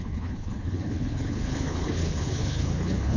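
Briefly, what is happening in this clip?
Kawasaki KVF 750 Brute Force ATV's V-twin engine running under load through mud.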